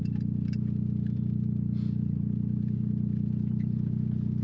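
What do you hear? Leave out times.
Built turbocharged 1.8T four-cylinder engine of a VW Cabrio running at a steady, unchanging drone, with light clicks and rattles over it.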